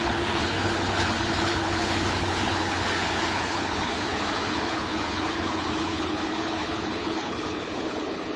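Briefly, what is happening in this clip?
Beechcraft King Air twin-turboprop engines running as the aircraft rolls along the runway.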